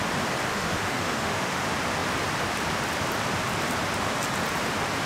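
Creek water running steadily, an even rushing noise.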